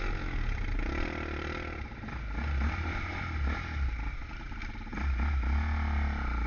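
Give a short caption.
Off-road trail motorcycle engine running and revving as it is ridden, heard from on the bike, with a heavy fluctuating low rumble underneath.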